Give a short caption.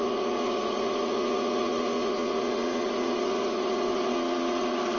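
Cappuccino machine's pump humming steadily as it makes coffee.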